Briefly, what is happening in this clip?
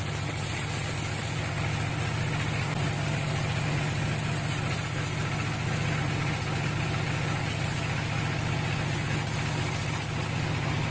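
Band sawmill running and cutting lengthwise through a large teak log: a loud, steady machine noise with a strong low hum.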